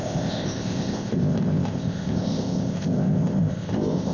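Steady street traffic noise, with faint rustling of tissue paper being unwrapped from an earbud case.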